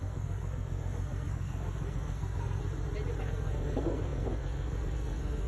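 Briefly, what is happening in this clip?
Motor yacht's engine running steadily under way, with wind and water noise, slowly getting louder.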